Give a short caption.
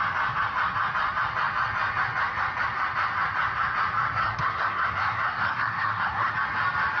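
HO scale model freight train rolling past on its track.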